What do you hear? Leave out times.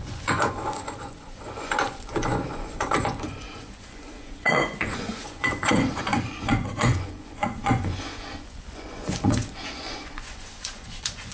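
Metal tools clinking and clanking on the axle nut of a VW Beetle rear brake drum as a socket and long breaker bar are fitted, worked and taken off. Scattered sharp knocks run throughout.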